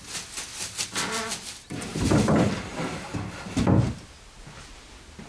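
Dried flower petals rustling and wooden drying-cabinet trays scraping as they are handled, in a few separate bouts, the loudest about three and a half seconds in.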